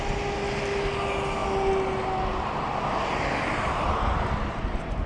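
A motor vehicle's engine running, then its noise swelling as it passes about three to four seconds in.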